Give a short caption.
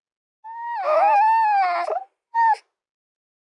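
Red fox calling: five separate high, pitched calls with complete silence between them.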